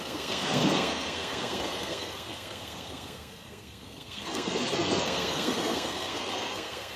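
Rushing water noise like surf washing in, swelling twice about four seconds apart.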